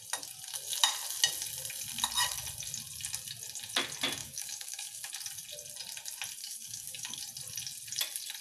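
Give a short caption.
Curry leaves sizzling and crackling in hot ghee in an aluminium pressure cooker.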